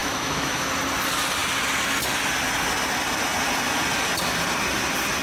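Perfume filling and crimping line running, with a steady machine hum and hiss. Two sharp clicks come about two seconds apart, a couple of seconds in and again near four and a half seconds.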